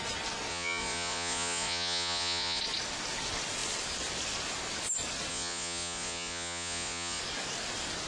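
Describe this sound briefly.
Birds chirping over a steady background hiss.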